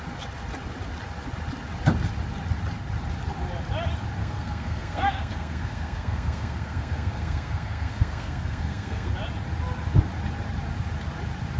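Street ambience: a steady low rumble of traffic and idling cars with a faint hum, faint distant voices, and two short sharp knocks about eight seconds apart.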